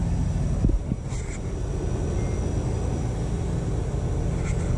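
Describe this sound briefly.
A 20-ton York commercial condensing unit running: its condenser fans and Copeland scroll compressors make a steady, loud drone, with a few faint ticks of handling near the pipework.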